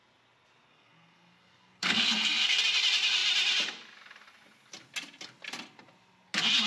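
Ford 289 V8 in a 1965 Mustang being started: a first start attempt of about two seconds cuts off, a few light clicks follow, and a second attempt near the end carries on.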